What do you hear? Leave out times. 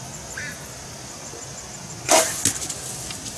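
Compound bow shot.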